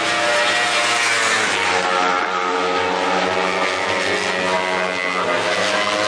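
Sport motorcycle engines running at high revs on a race track, their pitch rising and falling as the bikes accelerate and slow for corners, with a sudden break a little over two seconds in.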